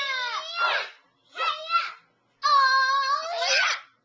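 A child's high-pitched voice making drawn-out squealing, crying wails: one long wail that falls away about a second in, a short cry, then another long held wail near the end.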